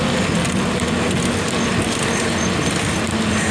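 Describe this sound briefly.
A vehicle engine running steadily under way, with road and wind rumble.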